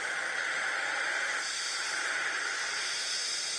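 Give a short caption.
Eurocopter EC135 air ambulance helicopter starting up on the ground.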